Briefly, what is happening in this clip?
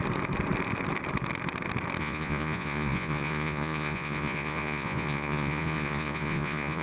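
Ducati 1098S's V-twin engine running steadily at cruising speed, heard over wind rush from the bike-mounted camera.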